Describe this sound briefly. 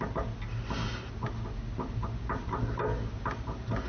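Irregular small clicks and taps of machine screws and metal clamp parts being handled and screwed into a Quick Fist clamp mount.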